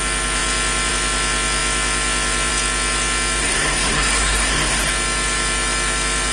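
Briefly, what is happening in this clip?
Steady electrical hum with a constant high-pitched whine on the recording line, unchanging throughout.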